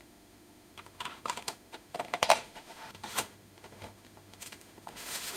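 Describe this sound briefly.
Clear plastic food container being handled, its lid and sides giving a series of sharp clicks and snaps.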